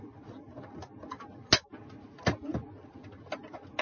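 Card stock being handled, folded and set down on a glass craft mat: scattered light clicks and taps, with one sharp loud click a little before halfway through and two smaller knocks soon after.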